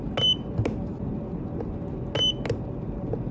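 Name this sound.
spot welder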